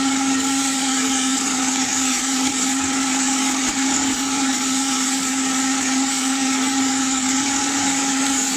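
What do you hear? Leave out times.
Automatic circular seam welder welding the circumferential seam of a gas-tank shell: a steady arc hiss with a constant electrical hum underneath, unchanging throughout.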